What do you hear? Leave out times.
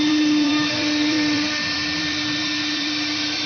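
Air-cooled spindle of a CNC router running with a steady whine while its bit cuts grooves in a fibreboard sheet.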